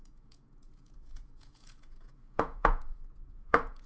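A trading card being slid into a rigid clear plastic top loader and handled: faint light ticks, then three sharp plastic clicks, two in quick succession past the middle and one near the end.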